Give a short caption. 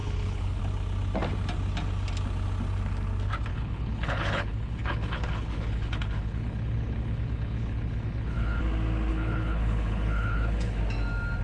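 Diesel engine of heavy equipment running steadily.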